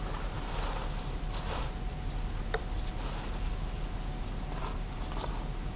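Dry leaves rustling and scraping in short bursts as they are raked and gathered on grass, with a sharp click about two and a half seconds in.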